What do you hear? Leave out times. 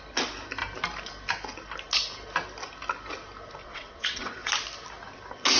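Close-miked eating sounds of fufu and black soup eaten by hand: wet mouth smacks, finger-licking clicks and chewing.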